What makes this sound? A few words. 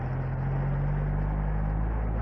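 lorry engine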